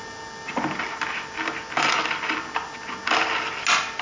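Small clicks and scrapes of parts being handled and fitted onto a small Tesla turbine's air injector lever, in several short spells, with one sharp click near the end.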